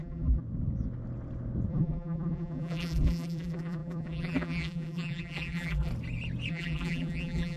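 Birds calling in a rapid flurry of high, wavering chirps that start about three seconds in. Under them run a steady low hum and wind on the open water.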